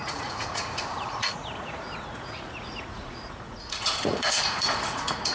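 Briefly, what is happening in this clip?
Birds chirping, with short repeated high calls throughout.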